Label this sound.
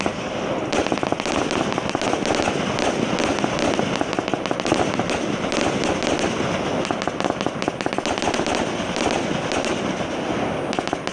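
fireworks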